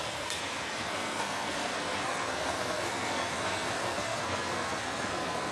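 Steady sizzling hiss from sweet potato leaves and hot water cooking in a stainless steel wok, over the running cooker hood fan, with a light click about half a second in.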